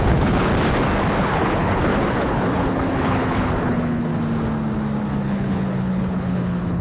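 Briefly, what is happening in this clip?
Heavy wind rush on the microphone over a Honda CBF1000's inline-four engine on the move, its note dropping, climbing to a peak and dropping again.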